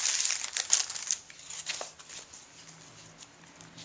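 Paper bags crinkling and rustling as they are handled, for about the first second and a half, then only a few faint rustles.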